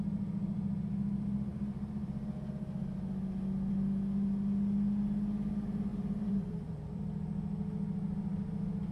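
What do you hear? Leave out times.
Solaris Urbino III 12 city bus's diesel engine heard from inside the bus, pulling under a kickdown up toward about 90 km/h with a loud, steady drone.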